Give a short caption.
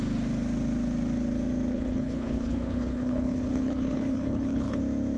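Engine of a green Kawasaki KFX sport quad running steadily under throttle while being ridden, heard from the rider's seat.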